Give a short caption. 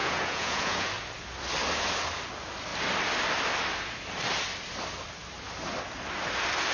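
Ocean surf washing up on a sandy beach.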